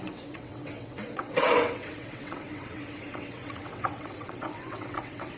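Small wire whisk stirring yogurt raita in a glass dish, its wires giving light clicks against the glass, with one brief louder knock about one and a half seconds in, over a steady low hum.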